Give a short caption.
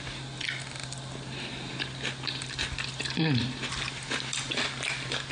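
Close-miked chewing and mouth sounds of someone eating a burrito bowl, with small clicks scattered throughout and a steady low hum underneath.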